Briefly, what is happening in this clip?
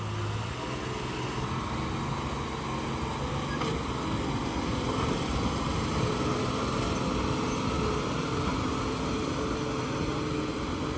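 Heavy multi-axle diesel trucks running steadily under load as they crawl through deep mud.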